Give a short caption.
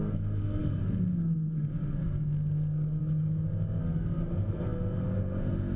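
BMW M3 E30 race car's engine under hard acceleration, heard from inside the cabin.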